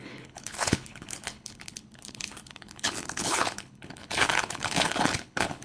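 Foil wrapper of a 1996 Pinnacle Select football card pack crinkling and tearing as it is opened by hand, in several short spells of crackle.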